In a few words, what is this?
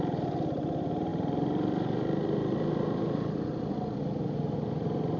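motorcycle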